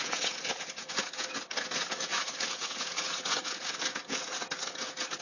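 Aluminium foil crinkling and crackling as hands press it down into a pot and onto a steamer stand: a dense, irregular run of small sharp crackles.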